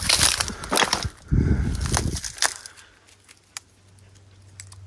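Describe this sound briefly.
Footsteps crunching on dry, stony desert ground.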